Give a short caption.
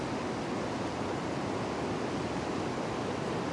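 Fast-flowing river water rushing steadily, an even unbroken hiss of current.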